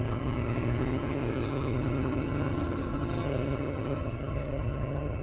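Motorcycle engine pulling in gear on a rough off-road track, its pitch climbing slowly for about four seconds, then dropping away as the throttle is eased.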